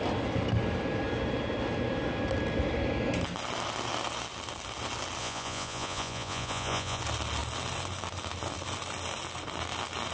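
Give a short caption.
Stick-welding arc crackling steadily as nickel rod is run onto a cracked cast-iron engine block.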